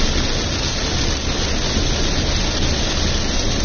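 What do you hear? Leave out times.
Heavy rain falling on a moving car's roof and windshield, heard from inside the cabin as a steady hiss over the low rumble of the car on the wet road.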